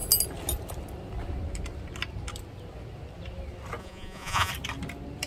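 Scattered small metallic clicks and taps of tools and parts being handled at an e-bike's front fork, with a quick rattling cluster right at the start and a short scrape about four seconds in. A steady low rumble runs underneath.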